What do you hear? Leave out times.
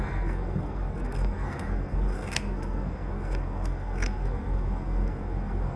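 Scissors snipping through hair again and again.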